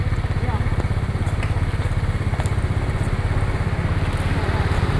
Heping St., Zhubei Station - Zhubei Station
Station entrance, Zoom H4n+ Soundman OKM II
Hsinchu County, Taiwan, 24 September 2013